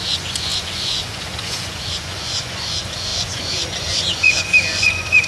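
Wildlife chirping in a steady rhythm, about three to four high chirps a second. About four seconds in, a louder run of short, slightly lower notes comes in at the same quick pace, over a low steady rumble.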